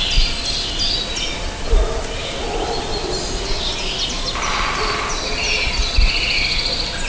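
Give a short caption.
Small birds chirping and twittering, many short calls overlapping.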